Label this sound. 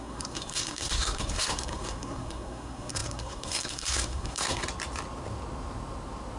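card pack wrapper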